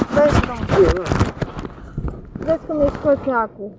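People talking in Romanian over a few sharp knocks in the first second and a half.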